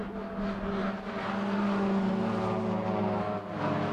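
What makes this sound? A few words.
race car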